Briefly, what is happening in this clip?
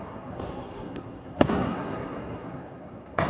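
Badminton racquets striking a shuttlecock in a fast doubles rally.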